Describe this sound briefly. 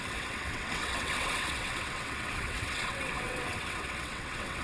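Rushing whitewater of a river rapid around a kayak, a steady wash of water noise with occasional splashes from paddle strokes.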